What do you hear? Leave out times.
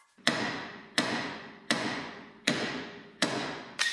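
Hammer striking metal on a tool fitted to the sway bar end-link nut of a Mercedes W123's front suspension, working at a stuck joint.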